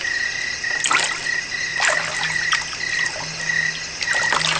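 Night ambience of a river: crickets chirping at a high pitch in quick pulses, frogs croaking low in stretches, and water trickling.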